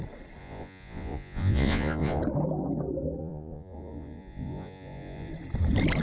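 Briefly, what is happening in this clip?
Scuba diver breathing underwater through a regulator: a whistling hiss on each inhale.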